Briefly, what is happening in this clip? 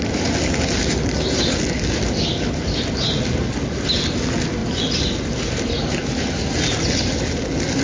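Steady low murmur of people moving and talking softly in a large hall, with scattered short high chirps.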